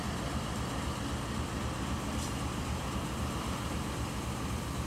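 Diesel-electric locomotive engine running, a steady low throb.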